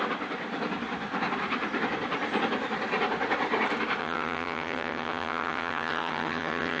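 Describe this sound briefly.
Two steam locomotives double-heading a passenger train, an LNWR Webb Coal Tank 0-6-2T leading a Midland 0-6-0, working under steam with their exhaust beats and the rumble of the train growing louder as they approach.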